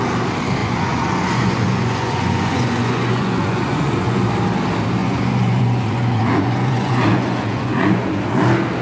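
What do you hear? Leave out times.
Monster truck engines revving hard, the pitch rising and falling over and over as the trucks spin donuts on a dirt floor.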